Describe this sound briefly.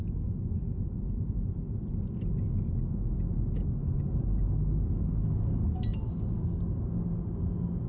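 Steady low rumble of a car being driven, road and engine noise.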